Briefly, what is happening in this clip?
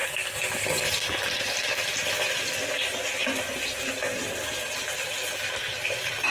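Freshly added sliced onions sizzling in hot oil in an open aluminium pressure cooker: a steady hiss full of small crackles and pops.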